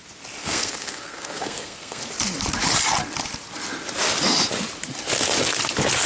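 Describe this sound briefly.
Irregular rustling and crackling of dry leaves, sticks and grass close to the microphone, as someone moves about in the undergrowth.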